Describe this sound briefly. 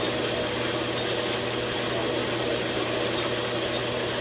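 4x6 horizontal metal-cutting bandsaw running steadily, its blade sawing through a brass round bar: an even motor hum under a constant rasp from the blade, with no change in pace.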